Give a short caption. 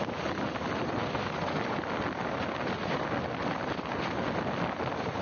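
Steady rush of wind and road noise from a vehicle moving along a highway, with wind buffeting the microphone.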